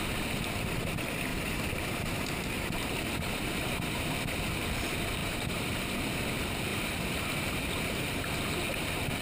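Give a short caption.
Steady rush of a shallow, rocky river flowing around the wader, with scattered short knocks and thumps throughout.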